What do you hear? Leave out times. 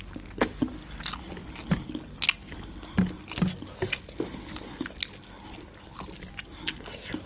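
Close-miked eating of mutton curry and rice by hand: chewing, biting and wet mouth sounds.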